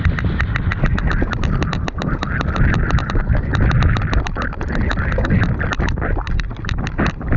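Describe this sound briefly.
Mountain bike clattering over rough ground in a race: a dense, irregular run of quick knocks and rattles over a steady low rumble.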